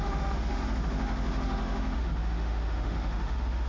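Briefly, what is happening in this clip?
Car-audio subwoofers playing a loud, steady, very deep bass tone with droning overtones.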